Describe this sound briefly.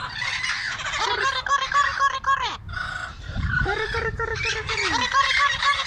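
Parrots squawking and chattering, many short pitched calls crowding over one another, with a couple of brief lulls.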